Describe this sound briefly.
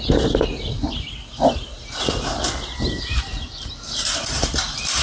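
Brown bear rubbing its back up and down against a wire-mesh fence.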